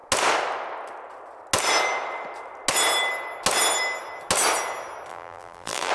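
Six shots from a Girsan MC9T 9mm pistol at an uneven pace, each cracking out with a decaying tail, several followed by a metallic ring from hit steel targets. The sixth shot empties the magazine and the slide locks back.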